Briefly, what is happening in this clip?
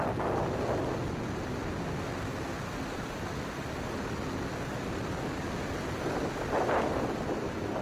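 Electric motor and propeller of a Dynam Waco RC biplane in flight, heard from a camera on the plane.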